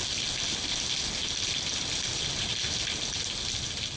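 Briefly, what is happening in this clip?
Heavy rain falling in a storm: a steady hiss with scattered drop ticks.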